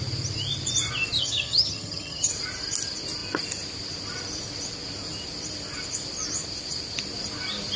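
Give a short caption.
A steady high insect drone with scattered bird chirps, over the scrapes and sharp clicks of a small hand trowel working dry clay soil.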